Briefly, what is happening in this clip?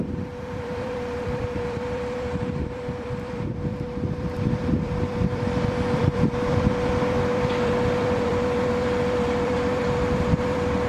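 Mobile crane running while it holds a lifted steel bridge section, a steady high whine over a low rumble.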